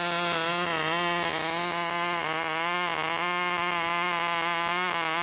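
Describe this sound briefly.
Cox .049 glow-plug two-stroke model engine of a Black Hawk tether car running through a modified muffler and sidepipe. It starts at a high, steady pitch.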